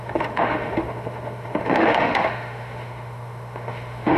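Plastic battery cover being unclipped and lifted off: a few sharp clicks, then a louder clatter of hard plastic knocks about two seconds in, and one more knock near the end.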